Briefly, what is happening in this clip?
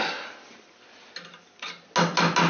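Hammer striking a steel punch to drive a bearing off an R380 gearbox layshaft.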